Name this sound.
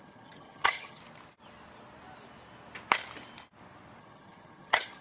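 softball bat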